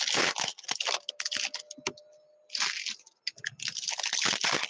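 Foil wrapper of a baseball card pack crinkling and tearing as it is pulled open by hand, in quick crackly bursts with a short lull partway through.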